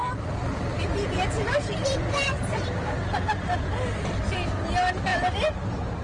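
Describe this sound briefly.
Auto-rickshaw engine running with a steady low drone, heard from inside the open cabin while riding.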